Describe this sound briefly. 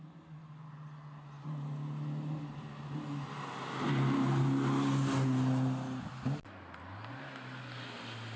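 Peugeot 205 rally car's four-cylinder engine revving hard up through the gears, its pitch climbing and dropping at each shift as the car drives past at speed. The sound is cut into three passes.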